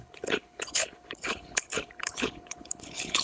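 Ridged potato chips crunching as they are bitten and chewed close to the microphone, in quick, irregular crunches.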